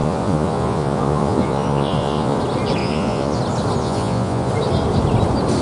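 Outdoor marsh ambience: a steady low rumble of wind on the microphone, with a few faint chirps and a short buzz from birds or insects about one and a half to two and a half seconds in.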